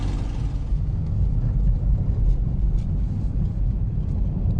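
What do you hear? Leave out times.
An outrigger boat's engine running steadily.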